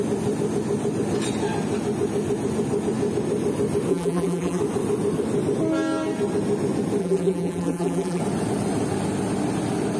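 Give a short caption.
Class M4 diesel locomotive's engine idling with a steady drone, heard close by during coupling to the coaches.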